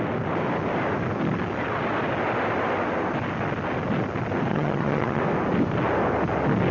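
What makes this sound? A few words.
gunfire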